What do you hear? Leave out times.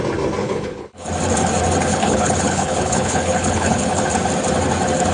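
Old engine lathe running with a crankshaft spinning in its chuck: a steady motor and gear-train hum.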